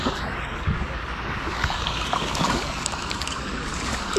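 A hooked trout splashing at the water's surface near the bank, heard as scattered small splashes over steady wind noise on the microphone.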